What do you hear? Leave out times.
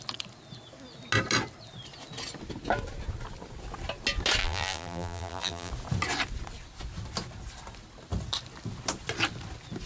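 Scattered clatter and knocks of pots, dishes and utensils being handled, a few strikes at a time with quiet gaps between.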